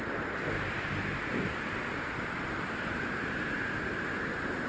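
Steady rush of airflow over the camera microphone of a paraglider in flight, with a few low buffets about half a second in.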